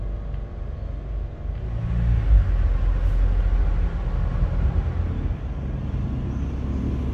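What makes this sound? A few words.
road traffic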